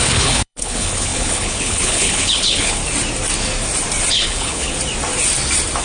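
Garden ambience: a few short bird chirps over a steady low background rumble, broken by a brief gap under half a second in.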